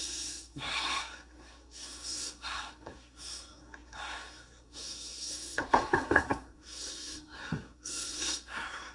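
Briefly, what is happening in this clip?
A man coughing, gasping and breathing hard in short bursts, his mouth burning from an extremely hot chili chocolate bar.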